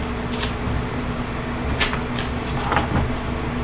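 Trading cards being handled and flipped through: a few short, faint rustles and clicks of card stock, over a low steady hum.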